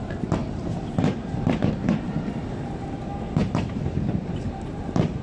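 Aerial fireworks shells bursting: about eight sharp bangs at uneven intervals, some in quick pairs, over a steady low rumble.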